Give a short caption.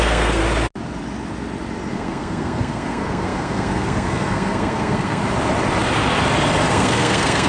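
Heavy diesel trucks passing on a road: steady engine running and tyre noise from the passing traffic.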